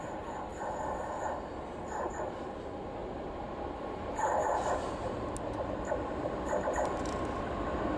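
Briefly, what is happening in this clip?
A Class 66 diesel freight locomotive.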